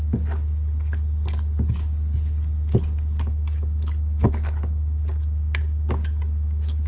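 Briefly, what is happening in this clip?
Blue silicone spatula stirring thick pumpkin puree with brown sugar in a stainless steel saucepan: soft, irregular squelches, scrapes and taps against the pan, over a steady low hum.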